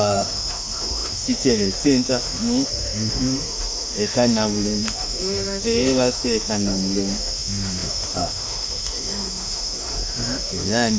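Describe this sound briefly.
Steady high-pitched chorus of crickets chirring at night.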